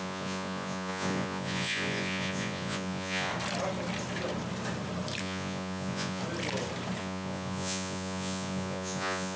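Wet squishing of food being worked by hand, with scattered clicks and knocks, over a steady low machine hum.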